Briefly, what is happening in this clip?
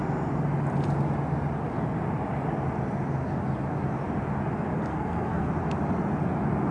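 Outdoor background noise of distant road traffic.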